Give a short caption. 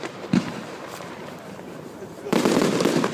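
Fireworks display.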